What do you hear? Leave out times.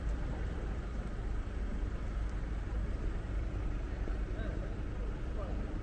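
City square ambience: a steady low rumble of traffic with indistinct voices of passers-by.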